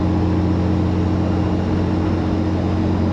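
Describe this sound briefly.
Diesel engine of a cabover semi truck running steadily at highway cruise, a constant low drone with tyre and wind noise.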